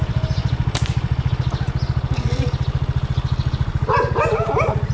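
An engine idling with an even, fast low pulse. A single sharp click comes about a second in, and a short whine near the end.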